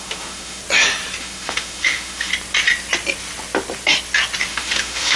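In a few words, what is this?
clicks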